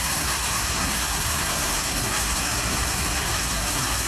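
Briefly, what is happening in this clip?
Small waterfall: a shallow stream spilling over a low rock ledge into a pool, a steady rush of running water.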